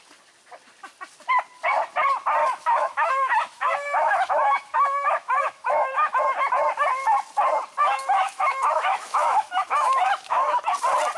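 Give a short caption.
Beagles baying on the track, several voices overlapping in a near-continuous chorus as they follow a hot scent through the brush.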